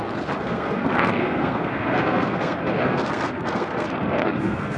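Fighter jet's engine noise as it climbs overhead, loud and steady with a ragged crackle.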